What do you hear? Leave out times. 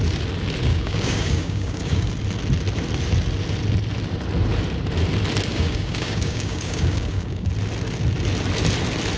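Torrential rain drumming on a car's roof and windshield, heard from inside the cabin, over the low rumble of the car moving in traffic. The downpour swells and eases in surges.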